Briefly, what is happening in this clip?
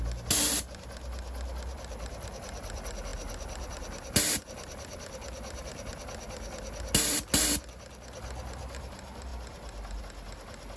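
Gauge 1 live-steam model of an LMS 4F 0-6-0 locomotive under steam on a stand.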